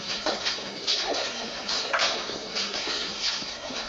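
Dry-erase marker writing on a whiteboard: faint, short scratchy strokes as words are written out.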